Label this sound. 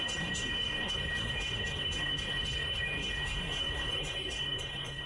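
train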